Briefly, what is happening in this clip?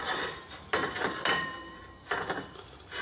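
Metal kitchenware clattering.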